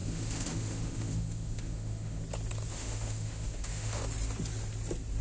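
Low steady hum inside a moving cable-car gondola, with a few faint clicks and creaks.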